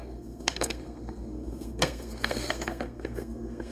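Small plastic Littlest Pet Shop cat figurines being handled and set down on a countertop: a few light plastic clicks and taps, with a brief cluster of scuffing taps about two seconds in.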